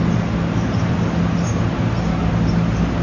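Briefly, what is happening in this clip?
A steady low hum with several even pitch lines.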